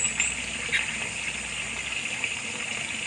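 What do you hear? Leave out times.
Steady trickle of running water.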